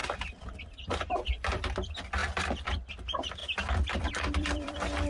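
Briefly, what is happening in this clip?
Gamefowl chickens clucking, with many short sharp clicks and knocks among the calls.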